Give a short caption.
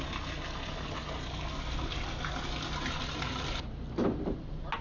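A steady low mechanical hum under a rushing hiss.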